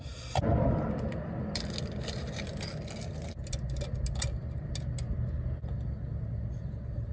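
Light clicks and taps of a Momo steering wheel being worked onto its hub adapter by hand, with a thump about half a second in, over a steady low rumble.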